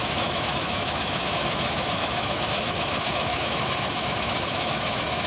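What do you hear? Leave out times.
Combine harvester's engine and threshing machinery running steadily while harvesting wheat.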